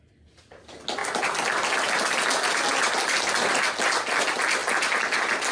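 A quiet pause, then a small audience breaks into applause about half a second in, clapping steadily after the end of a wind trio piece.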